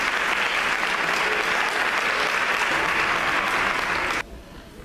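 Audience applauding, a dense clapping that cuts off abruptly a little over four seconds in.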